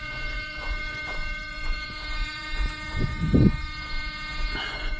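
Electric ducted fan of an RC jet spinning at low idle: a steady buzzing whine. A brief low rumble, as of wind or handling on the microphone, comes about three seconds in.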